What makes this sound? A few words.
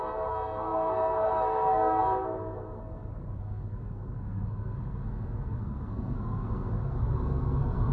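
freight train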